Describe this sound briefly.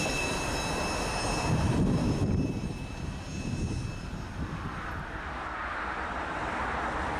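Two freight trains meeting close by, a ballast train of hopper cars and an intermodal train.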